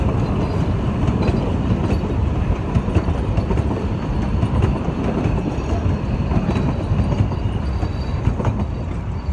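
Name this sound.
steam train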